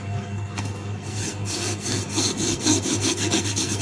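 Hand-drill friction fire-making: palms rubbing a long wooden spindle back and forth so its tip twists in a small wooden fireboard. The result is a rapid, rhythmic rasping that starts about one and a half seconds in.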